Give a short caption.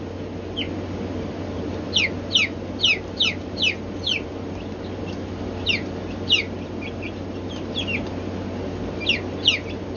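Black Marans chicks peeping: short, high peeps that slide downward, coming in quick clusters of several with pauses between, over a steady low hum.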